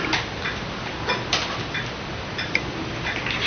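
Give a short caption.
Cat crunching a dry treat: faint, irregular small clicks.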